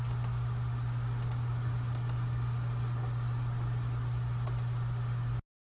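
Steady low electrical-sounding hum with faint hiss, the background noise of the narration recording, cutting off abruptly to silence about five and a half seconds in.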